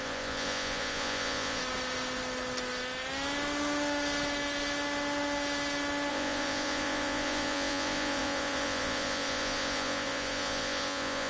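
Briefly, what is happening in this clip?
Electric motor and propeller of a Versa blunt-nose FPV flying wing heard from on board: a steady droning hum with a stack of overtones.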